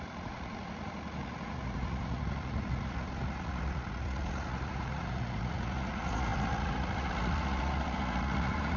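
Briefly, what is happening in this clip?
1974 Deutz D7206 tractor's air-cooled six-cylinder diesel running as the tractor is driven.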